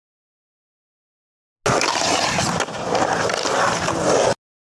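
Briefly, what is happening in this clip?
Skateboard wheels rolling on a concrete bowl, with the trucks scraping and clacking on the coping, in two short bursts separated by hard cuts to silence.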